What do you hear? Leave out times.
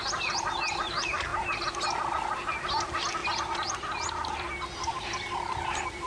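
Dense outdoor chorus of wild animal calls.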